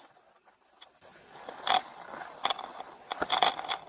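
Handling noises from a pocket search: a few short rustles and clicks as things are pulled from pockets and dropped on a chair cushion, the first about two seconds in and a cluster near the end. A steady high cricket chirr runs underneath.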